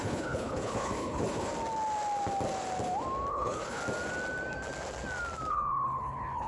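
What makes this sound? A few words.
siren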